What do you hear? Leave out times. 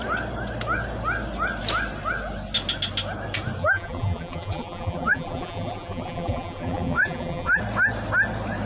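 Wild birds calling over a steady outdoor background.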